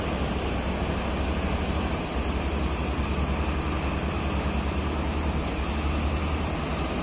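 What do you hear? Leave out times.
A wooden fishing boat's engine running with a steady low hum, growing louder as the boat comes closer, under the constant rush of breaking surf and wind.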